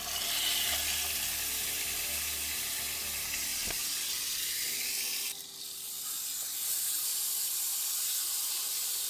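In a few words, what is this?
frying food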